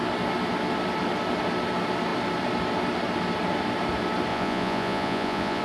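A computer's cooling fans running steadily: an even hiss with a faint constant whine, while Norton Ghost loads.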